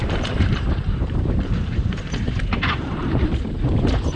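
Mountain bike rolling fast down a rough dirt trail: wind buffeting the action camera's microphone over a heavy rumble, with sharp rattles and clacks of the bike over bumps throughout and a louder burst of rattling near the middle.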